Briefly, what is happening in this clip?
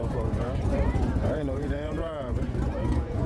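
Car engines running with a steady low rumble under crowd chatter.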